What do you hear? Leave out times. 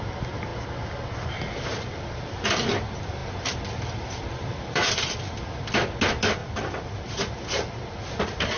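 Sharp steel-on-steel knocks and clinks in quick irregular runs as a freshly welded steel torsion bar is handled on a steel welding table.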